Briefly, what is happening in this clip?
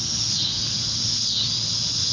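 Insects shrilling.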